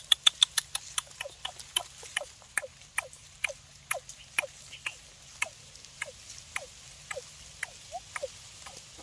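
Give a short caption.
A young animal's series of short, high squeaks.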